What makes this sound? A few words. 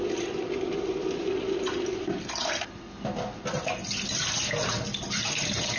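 water tap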